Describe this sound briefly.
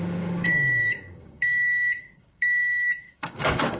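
Microwave oven running with a low hum that winds down as the cycle ends.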